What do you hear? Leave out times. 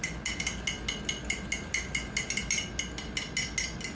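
Metal spoon clinking quickly and repeatedly against the inside of a ceramic mug while stirring egg yolks and sugar together.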